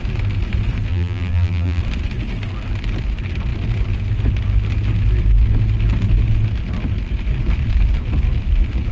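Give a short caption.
Car driving on a rain-soaked road, heard from inside the cabin: a steady low hum of engine and road noise under the hiss of tyres on wet pavement and rain.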